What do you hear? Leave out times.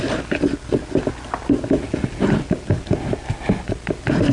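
A wooden paint stick stirring thick pigmented epoxy resin in a plastic mixing cup: fast, uneven scraping and knocking strokes against the cup's plastic wall.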